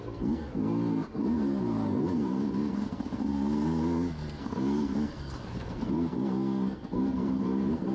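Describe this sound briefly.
Beta RR 200 two-stroke enduro motorcycle engine revving up and down over and over as the throttle is opened and closed, heard close from the bike itself.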